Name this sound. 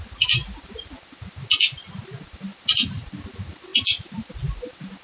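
computer mouse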